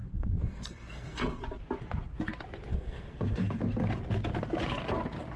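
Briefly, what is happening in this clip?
Handling clatter: irregular knocks and clicks as a plastic cup, a soda can and other items are handled and stowed in a truck, over a steady low rumble.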